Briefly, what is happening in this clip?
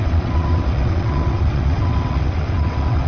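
John Deere 9870 STS combine's diesel engine running while the machine moves.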